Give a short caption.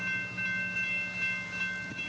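EMD F49PHI diesel locomotive running steadily as it pulls its passenger train away. A grade-crossing warning bell keeps ringing over it in a steady high tone.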